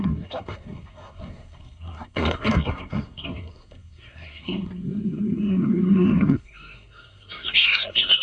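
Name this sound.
big cat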